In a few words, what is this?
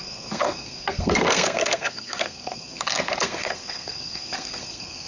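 horn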